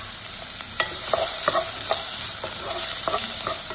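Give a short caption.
Chopped onions sizzling in hot coconut oil in a non-stick pan as a spatula stirs them, with a steady hiss and a dozen or so short clicks and scrapes of the spatula against the pan.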